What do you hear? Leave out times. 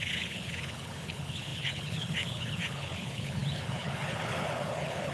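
Newly hatched chicks peeping: many short, high chirps overlapping, over a steady low hum.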